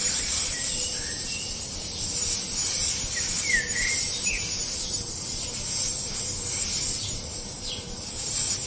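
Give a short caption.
Steady, high-pitched insect chorus.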